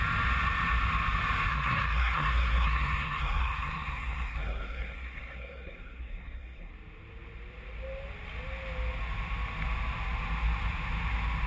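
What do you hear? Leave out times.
Electric motor and propeller of a HobbyKing Phoenix 2 m powered glider, heard from a camera on the airframe.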